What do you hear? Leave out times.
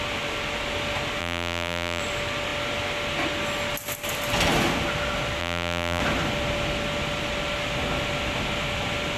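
Steady hum and rush of a cremation furnace's machinery.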